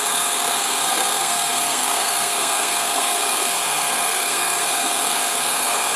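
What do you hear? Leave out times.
A 3D printer running mid-print: a steady whir and hum from its cooling fans and stepper motors, with a high hiss and a few steady tones.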